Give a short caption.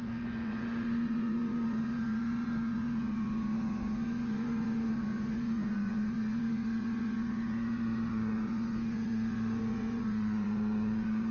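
Turbocharged snowmobile engine running hard at a steady high pitch while the sled ploughs through deep powder.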